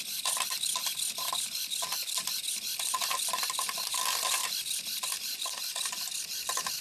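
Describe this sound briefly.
Smart cat feeder's servo motor turning back and forth inside the food tube, churning dry kibble: a continuous rustling, rattling hiss with many small clicks as the pellets shift and drop out.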